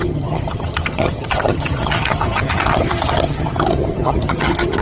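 A dog eating from a plastic bowl: irregular crunching and chewing clicks as it bites and chews its food.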